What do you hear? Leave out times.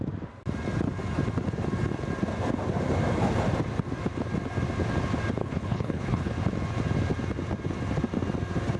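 BNSF freight train's diesel locomotives running alongside a moving car, heard over the car's road and wind noise as a steady, dense rumble.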